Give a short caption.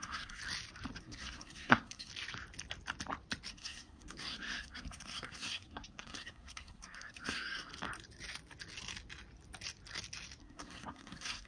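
Long-coat Chihuahua biting and chewing watermelon flesh: a quiet, irregular run of small wet crunches.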